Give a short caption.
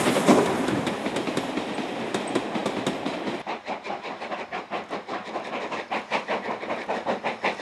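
Steam locomotive hauling a train at speed.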